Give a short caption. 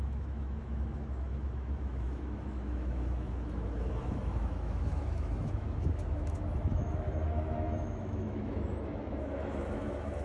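Low, steady engine rumble of a motor vehicle running close by.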